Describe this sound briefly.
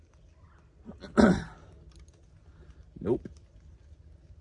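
A compound target bow being shot.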